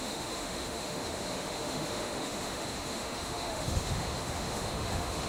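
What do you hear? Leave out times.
Insects chirping in a steady, rapidly pulsing trill over a broad background noise.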